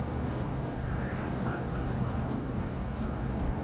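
Steady low outdoor rumble, with a few faint, short high bird calls between about one and two and a half seconds in.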